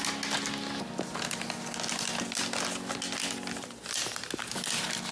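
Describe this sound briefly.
Thin plastic bag being crumpled and handled, giving an irregular crinkling crackle with a few louder crackles.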